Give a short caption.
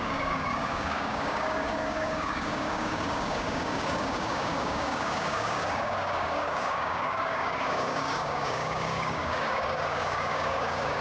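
A pack of Ford Crown Victoria race cars with V8 engines running together around a dirt track, a steady, loud engine drone.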